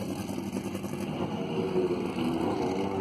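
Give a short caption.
Historic racing cars driving slowly past one after another, their engines running at low revs.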